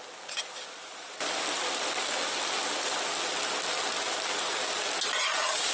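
Corn and spices frying in a black pot: a steady sizzling hiss that starts suddenly about a second in. Near the end a spatula scrapes through the pot in several stirring strokes.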